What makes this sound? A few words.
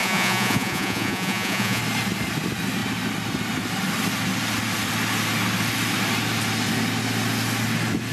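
motor grader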